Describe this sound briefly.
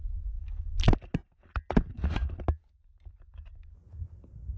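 Hatchet splitting firewood on a stump.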